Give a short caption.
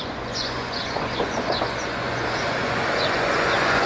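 Street ambience.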